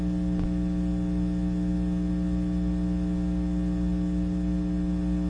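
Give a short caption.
Steady low electrical mains hum with faint hiss and a few faint clicks, the noise floor of a transfer of silent archival film with no recorded sound of its own.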